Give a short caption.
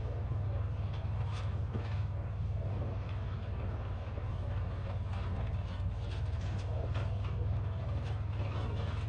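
Gator utility vehicle's engine running steadily while riding down a rough trail, with knocks and rattles over bumps.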